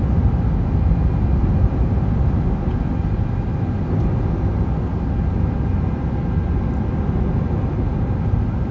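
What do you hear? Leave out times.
Jet airliner's engines and airflow heard from inside the cabin during the climb after takeoff: a steady low roar with several steady whining tones from the engines.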